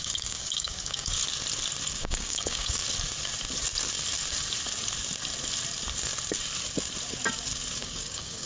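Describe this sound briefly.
Sliced onions sizzling steadily in hot oil in an aluminium pan, being fried into beresta (fried onions).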